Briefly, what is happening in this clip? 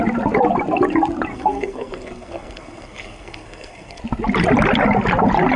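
Scuba regulator underwater.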